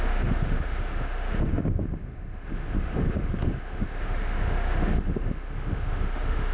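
Car cabin noise while driving: steady road and engine rumble with wind noise on the microphone, broken by a few irregular low thuds.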